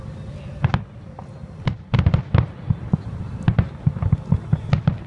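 Aerial firework shells bursting in a series of sharp bangs: a pair about half a second in, then a rapid, dense run of reports from about one and a half seconds in.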